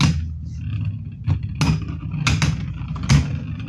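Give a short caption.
Two Beyblade spinning tops whirring on a plastic stadium floor, clacking against each other in sharp, irregular hits.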